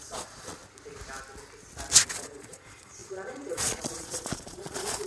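Distant, muffled voice of a person speaking in a conference room, with a sharp click about halfway through and a few softer knocks near the end.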